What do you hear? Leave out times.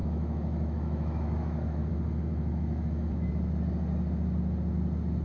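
Boat engine running steadily, a low even drone that neither rises nor falls.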